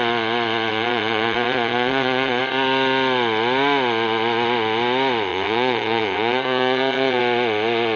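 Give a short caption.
Stihl two-stroke chainsaw at full throttle, ripping a log lengthwise into beams. The engine runs continuously.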